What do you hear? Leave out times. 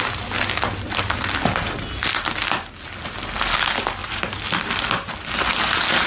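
Plastic packaging, a courier mailer bag and bubble wrap, crinkling and rustling as it is pulled and peeled off a parcel by hand, with irregular sharp crackles and snaps.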